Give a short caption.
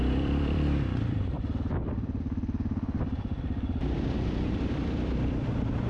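Yamaha XT 600's single-cylinder four-stroke engine running as the motorcycle is ridden, the revs rising and falling repeatedly with throttle and gear changes.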